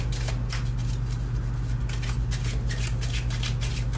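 A deck of tarot cards being shuffled by hand: a quick, continuous run of soft card clicks and slides, over a steady low hum.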